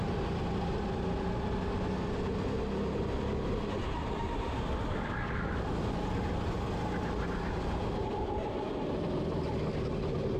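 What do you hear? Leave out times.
Go-kart engine heard from onboard at racing speed, its pitch rising and falling slowly as it accelerates along straights and eases for corners, over steady wind and tyre rush.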